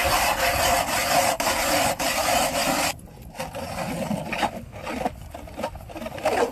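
Ice auger grinding down into lake ice, a loud rhythmic scraping at about three strokes a second. About two and a half seconds in it drops suddenly to quieter, scattered scraping.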